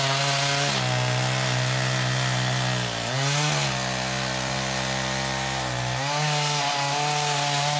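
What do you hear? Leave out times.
Two-stroke chainsaw milling a slab from a jarrah burl.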